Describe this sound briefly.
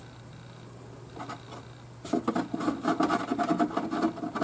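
Scratchy crackles and clicks as the red speaker lead is handled at the terminals of a Marshall Gold Back guitar speaker, a check for a broken wire or poor contact.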